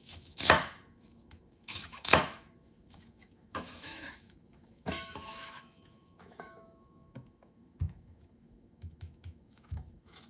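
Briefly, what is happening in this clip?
Kitchen knife slicing peeled onions on a wooden cutting board.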